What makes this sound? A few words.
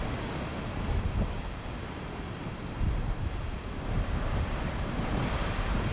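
wind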